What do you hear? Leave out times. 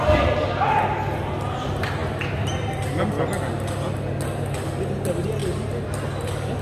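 Table tennis ball clicking off bats and table during rallies, in short sharp ticks, with background voices and a steady low hum in the hall.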